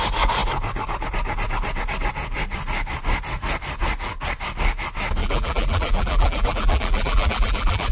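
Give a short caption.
Daikon radish being grated on a tray-style grater with rings of raised teeth.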